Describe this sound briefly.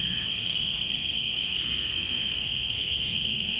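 Night insect chorus: a dense, steady high-pitched trill that never lets up, with a few faint clicks now and then.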